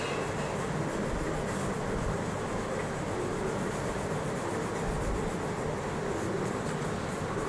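Pencil scratching faintly on notebook paper as it draws lines, over a steady background hiss.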